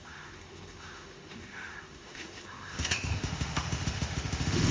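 Bajaj portable petrol generator being recoil-started: about two and a half seconds in, a pull on the starter cord and the engine catches at once, then settles into a steady run near the end, still on choke.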